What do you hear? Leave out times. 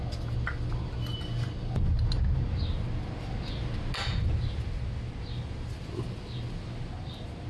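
Small metallic clicks and knocks from a brake caliper being handled and turned over by hand.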